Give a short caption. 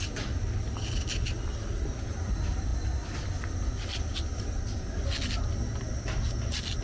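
Chef's knife slicing through fresh okra pods: a series of short, crisp cuts at irregular intervals, over a steady low rumble.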